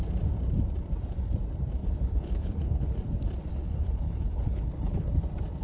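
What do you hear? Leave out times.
Off-road 4x4 vehicle driving along a dirt trail: a steady low rumble of engine and tyres, broken by a few short knocks and rattles.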